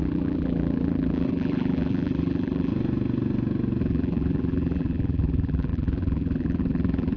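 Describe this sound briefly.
ATV engine running.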